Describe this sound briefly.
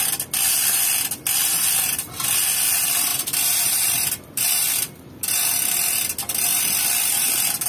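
Manual chain hoist being worked by hand: the hand chain rattles through the block and the ratchet clicks in a string of pulls.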